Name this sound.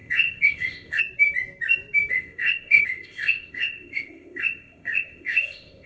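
bulbul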